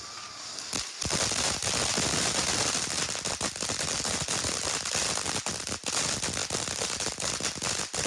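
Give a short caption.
Ground fountain firework hissing as it sprays sparks.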